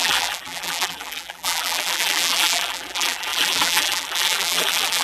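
Plastic packaging crinkling and rustling in irregular bursts as an air fryer rack is pulled out of its wrapping.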